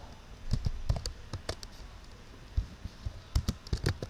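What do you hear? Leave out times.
Typing on a computer keyboard: irregular spurts of key clicks.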